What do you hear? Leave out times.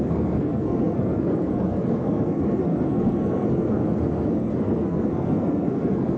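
Steady cabin noise of an airliner in flight: the even rumble of engines and airflow heard from inside the cabin by a window seat.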